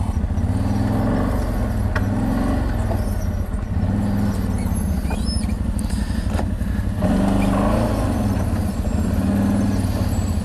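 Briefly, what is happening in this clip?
CFMoto X8 ATV engine revving up and easing off over and over.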